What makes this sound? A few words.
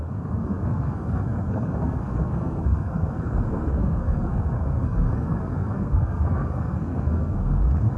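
underwater ambience, pig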